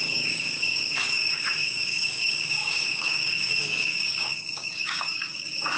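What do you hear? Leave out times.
Insects droning in a steady high even tone, with faint scattered wet clicks of an infant long-tailed macaque suckling at its mother's nipple.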